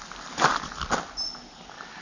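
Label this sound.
footsteps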